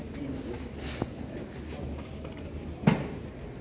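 Market background: a steady murmur of distant voices and bustle, with a faint click a little past one second and a short, louder thump about three seconds in.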